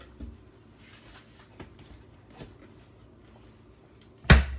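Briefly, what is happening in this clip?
Light kitchen handling noise, a few soft clicks and a brief rustle.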